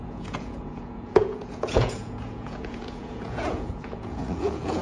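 Handling noise from packing a child's backpack: a few sharp clicks and knocks as a small plastic drink bottle is put in, then softer rustling and zipper sounds as the bag is closed.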